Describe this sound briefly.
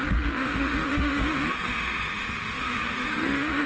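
Suzuki RM-Z450 four-stroke single-cylinder motocross bike engine revving hard and easing off as it is ridden over a rough dirt track.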